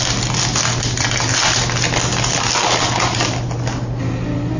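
Foil wrapper of a Panini Prizm trading-card pack being torn open and crinkled in the hands. It comes as a run of crackly rustles for about three and a half seconds, loudest twice, then quiets as the cards come out.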